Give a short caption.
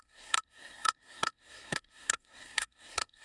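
Mallet striking a metal punch to punch a row of stitching holes in leather.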